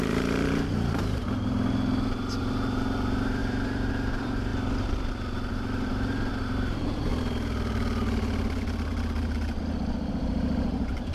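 Yamaha Raider cruiser's 1900cc V-twin engine heard from the saddle while riding: it revs up in the first gear, shifts about a second in, then runs on at a steadier cruising speed with small changes in throttle.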